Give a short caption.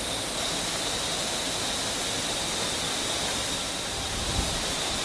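Steady noise of industrial plant equipment.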